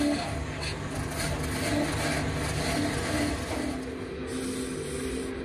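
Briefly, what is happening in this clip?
Wood lathe spinning a wooden bowl blank while a hand-held chisel scrapes its inside face: a scraping hiss over the lathe's steady hum.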